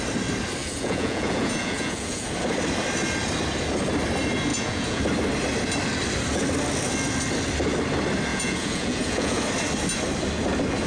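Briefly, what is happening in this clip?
Intermodal freight train's container cars rolling past close by: a steady, loud rumble and clatter of steel wheels on the rails.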